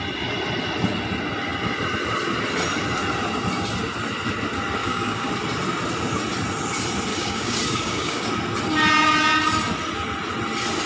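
An ex-JR 205 series KRL Commuter Line electric train passing close by, its wheels and running gear rumbling and clattering steadily over the rails. A single horn blast of about a second sounds near the end.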